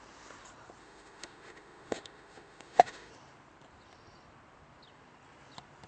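A few short sharp clicks and taps from a hand handling a paper cup, the loudest just after two and a half seconds in, over a low outdoor hiss.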